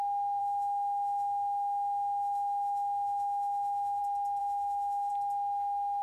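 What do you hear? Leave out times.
Steady 800 Hz sine-wave test tone from a computer tone generator, holding one pitch at an even level. It is the test signal being fed into an Icom IC-7300's transmit audio to check modulation levels.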